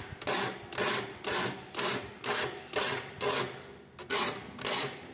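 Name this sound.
file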